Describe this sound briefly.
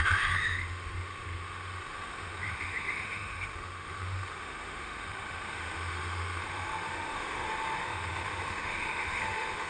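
Go-kart engine running hard under race load, its pitch rising and falling as the kart brakes and accelerates through corners, over a steady low rumble.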